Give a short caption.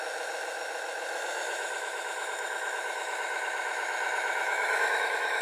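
Radio-controlled truck's simulated diesel engine sound from an onboard sound module.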